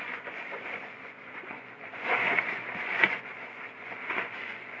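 Nylon backpack fabric rustling and scraping as it is handled. It grows louder about two seconds in, where the compartment's zipper is pulled closed.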